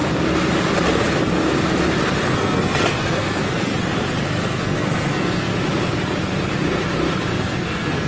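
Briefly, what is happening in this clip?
Small motorcycle engines running steadily in a moving convoy, a continuous engine hum mixed with road noise.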